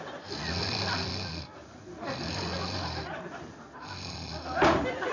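A man snoring loudly and rhythmically, three long snores about a second and a half apart, followed by a sudden loud sound near the end.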